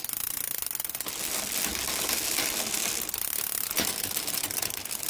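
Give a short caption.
Bicycle drivetrain: the chain running over an 8-speed rear cassette and through a Shimano Alivio rear derailleur as the cranks are turned, a fast, even clicking while the gears are shifted down the cassette.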